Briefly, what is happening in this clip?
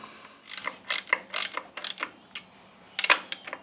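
Quick runs of sharp metallic clicks from a hand tool working on the top of a Land Rover Series 1 gearbox while the gear-shifter cover plate is fitted. There are a few scattered clicks early on.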